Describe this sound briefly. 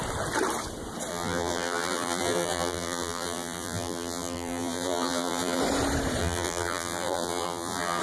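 Small ocean waves washing up and running back over a sandy beach.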